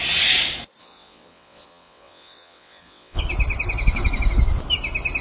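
Calls of several different birds in succession: a brief noisy burst, then a few short, high, clear chirps, then a fast, high rattling trill over a low rumble.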